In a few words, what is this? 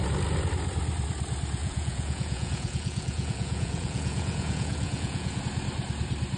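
drone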